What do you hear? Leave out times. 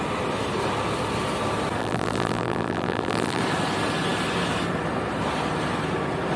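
Steady loud rumble and hiss of firefighting at a house fire: water streams from fire hoses and a fire engine's pump running.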